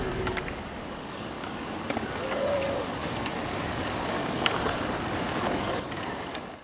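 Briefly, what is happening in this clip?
Outdoor ambience of a busy paved city square: wind buffeting the microphone with a low rumble, faint distant voices and a few sharp clicks.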